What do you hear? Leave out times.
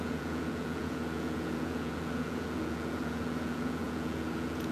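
A steady, loud droning hum made of several constant low tones that never changes pitch or level.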